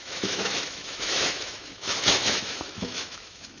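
Thin single-use plastic bag rustling and crinkling as hands pull it open and handle it. The sound comes in soft, uneven bursts and fades away near the end.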